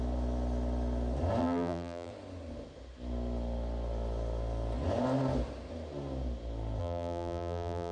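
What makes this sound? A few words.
car engine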